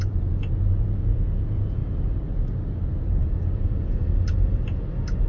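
Low, steady road and tyre rumble inside the cabin of a NIO electric SUV at low speed. The turn-signal indicator ticks twice in the first second, then ticks evenly about twice a second from about four and a half seconds in.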